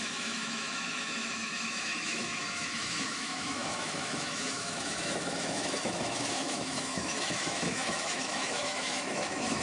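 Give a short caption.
A BR Standard Class 5 steam locomotive pulling away.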